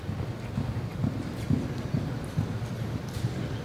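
A horse galloping on soft arena dirt: dull hoofbeats, about two strides a second, loudest in the middle.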